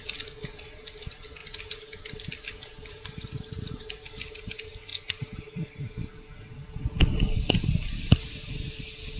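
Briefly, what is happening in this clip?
Computer keyboard typing: irregular runs of clicking keystrokes over a steady low hum.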